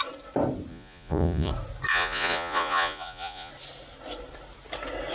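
Plastic pipe pieces and plastic 90-degree elbow fittings being handled and pushed together by hand: a series of light plastic knocks and clicks, several in quick succession about two seconds in.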